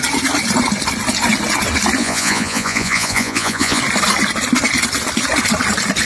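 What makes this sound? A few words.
pouring water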